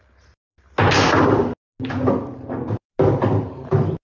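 A sudden loud bang about a second in, with a short ringing tail.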